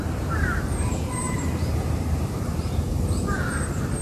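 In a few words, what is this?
crow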